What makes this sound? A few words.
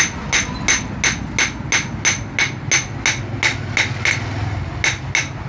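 hammer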